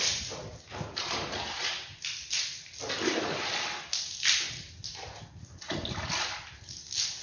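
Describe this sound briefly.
Water splashed by hand from a bucket onto a bare concrete subfloor in repeated irregular swishes, dampening it before tile mortar is spread.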